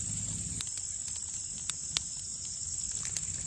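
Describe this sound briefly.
Wood fire burning, with irregular crackles and pops over a low rumble.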